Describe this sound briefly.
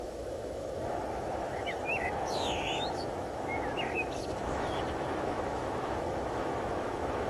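Outdoor nature ambience: a steady low rush like wind, with small birds chirping in short scattered calls.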